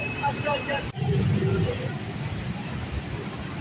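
Outdoor urban ambience of scattered voices over a low traffic rumble. A thin steady high tone sounds during the first second. The sound breaks off abruptly at an edit about a second in, after which the low rumble is louder for a moment.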